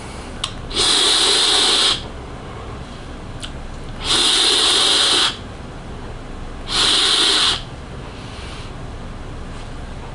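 A person taking a drag on a Horizon Tech Arctic Turbo sub-ohm vape tank, with its fan removed, and breathing the vapour out: three airy rushes of breath, each about a second long, a few seconds apart.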